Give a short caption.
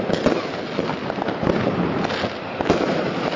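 Dense, unbroken barrage of exploding fireworks: many bangs and crackles overlapping, with no gaps.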